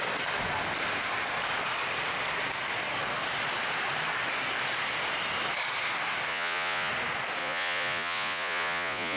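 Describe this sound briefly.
Steady, even crowd noise in an ice hockey rink, with no single event standing out.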